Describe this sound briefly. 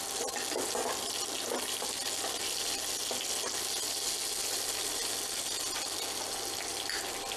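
Chopped onions frying in hot oil in a metal kadai: a steady sizzle, with a metal spatula scraping and tapping against the pan now and then as they are stirred.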